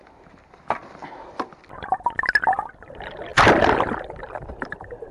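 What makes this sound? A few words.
dirt bike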